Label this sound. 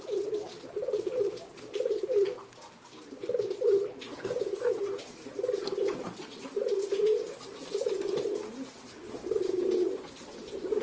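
pigeon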